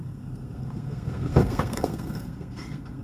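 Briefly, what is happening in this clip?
Toyota 4Runner's V6 engine running low and steady as the SUV crawls over rocks.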